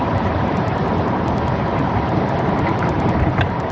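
Loud, steady rushing noise with a rapid, even ticking on top, coming through a video-call participant's open microphone.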